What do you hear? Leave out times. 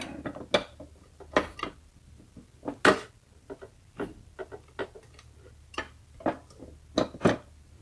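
Clicks and light knocks from a monitor stand's base and mounting plate being handled while its thumbscrew is turned by hand to fasten the base.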